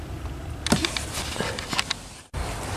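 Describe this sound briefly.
Handling noises around the car's dashboard.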